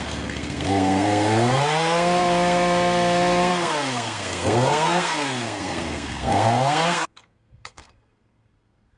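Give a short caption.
Two-stroke petrol chainsaw idling and revved in several bursts.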